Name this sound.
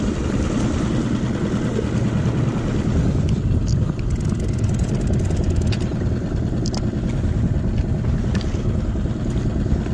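outboard motor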